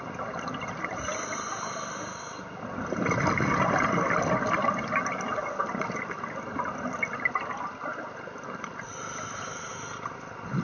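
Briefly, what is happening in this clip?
Scuba diver breathing through a regulator underwater: each breath is a short hiss on the inhale.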